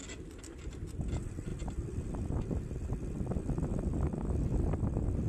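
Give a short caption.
Ride on a small vehicle: a steady hum with scattered rattling clicks over bumps.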